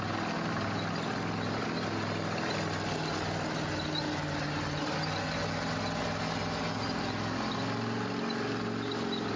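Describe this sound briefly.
M5 Stuart light tank running on its twin Chevrolet 350 V8 engines as it drives along a dirt track, with a steady engine note.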